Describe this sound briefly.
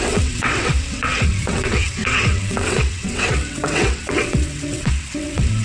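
Chopped onion sizzling in hot oil in a stainless steel pot, with a plastic slotted spatula scraping it off a wooden chopping board and stirring it, giving repeated short scrapes and knocks over the frying.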